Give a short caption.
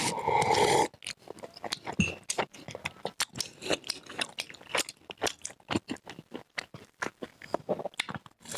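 Close-miked chewing and crunching of fried snacks, with many short wet clicks and crunches.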